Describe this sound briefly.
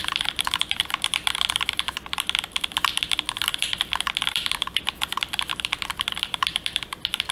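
Continuous, dense typing on a KBDFans D60 HHKB-layout custom mechanical keyboard with C3 Equalz Tangerine linear switches on an FR4 plate and GMK Laser doubleshot ABS keycaps.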